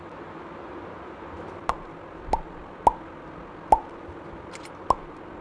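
Six short, sharp pops, each with a brief ringing note, coming irregularly about half a second to a second apart from about one and a half seconds in, over a steady low hiss.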